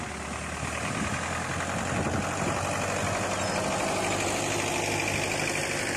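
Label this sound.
tractor engine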